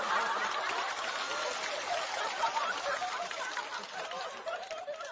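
A studio audience laughing together at a punchline, many voices at once, dying down toward the end.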